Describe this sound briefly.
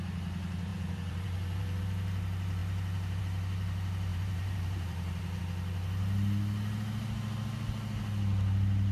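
Pickup truck engine running steadily as the truck drives slowly along a muddy dirt road.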